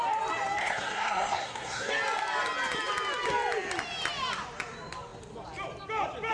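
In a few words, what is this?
softball bat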